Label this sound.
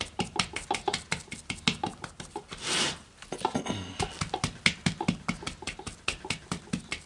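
stone on clay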